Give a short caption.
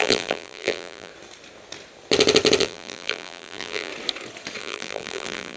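Paintball markers firing in rapid strings of shots: about five volleys.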